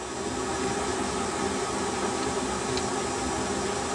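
Steady background hiss with a faint hum: room tone under a pause in the narration.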